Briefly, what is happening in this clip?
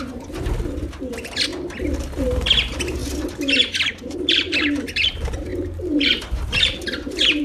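A flock of budgerigars chattering.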